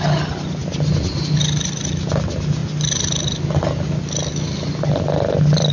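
Young domestic cat purring steadily and faintly right at the microphone, with a few soft rustles as it moves against it.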